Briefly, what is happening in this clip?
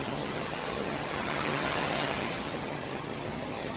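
Ocean surf washing in and breaking at the shoreline, a steady wash that swells several times as waves come in.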